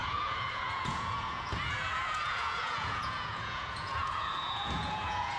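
A volleyball thumping several times, a second or two apart, during play in a gym, with voices in the background.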